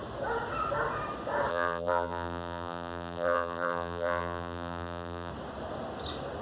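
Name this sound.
dog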